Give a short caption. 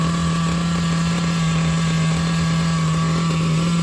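Hong Nor nitro glow engine in an RC car idling steadily.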